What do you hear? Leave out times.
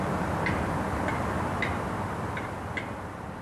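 Steady low hum of idling diesel locomotives.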